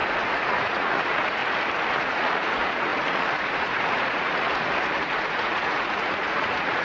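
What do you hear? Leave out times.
Audience applauding: dense, even clapping that breaks out at once and holds steady.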